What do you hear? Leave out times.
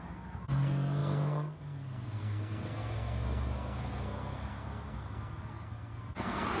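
Cars driving past one after another, engines revved as they accelerate away.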